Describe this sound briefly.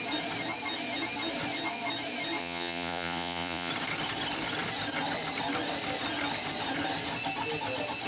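Printrbot Simple Metal 3D printer running a print, its stepper motors whining in short rising and falling tones that shift pitch with each quick move of the print head.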